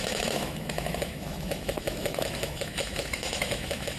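Airsoft rifle firing a short, rapid full-auto burst of sharp snapping shots, followed by a few scattered single clicks.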